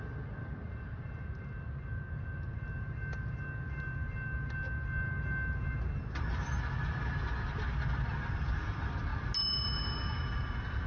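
A single bright ding rings out and decays about nine and a half seconds in, over a low steady rumble. A faint thin whine in the background stops abruptly partway through.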